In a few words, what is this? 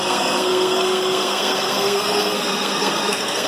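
pet dryer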